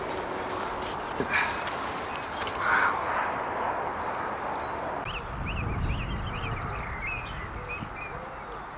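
Outdoor ambience: a steady hiss with a run of short, high bird chirps through the middle, and a brief low rumble about five and a half seconds in.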